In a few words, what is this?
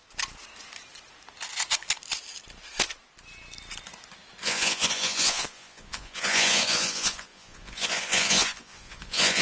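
knife cutting cardboard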